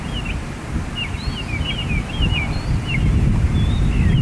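Small birds chirping, many short high notes in quick succession, over a low wind rumble that grows louder toward the end.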